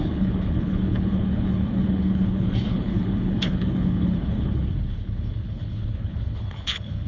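Chevrolet truck engine idling shortly after a cold start, heard from inside the cab: a steady low drone whose humming tone drops away about four and a half seconds in while a low rumble carries on. Three short sharp clicks come through, one near the middle and two near the end.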